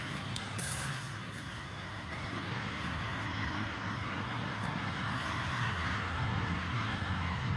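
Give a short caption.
Steady rush of highway traffic: tyre and engine noise of cars passing on a multi-lane road.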